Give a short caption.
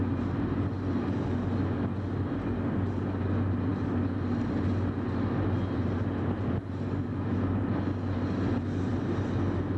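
Steady car cabin noise at motorway speed, heard from inside the car: a constant low engine drone under road and wind rush.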